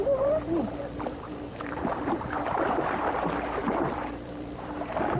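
Water splashing in a swimming pool as children play, a flurry of splashes starting about two seconds in and lasting about two seconds. A child's voice sounds briefly at the start, and a child's call swoops up and down near the end.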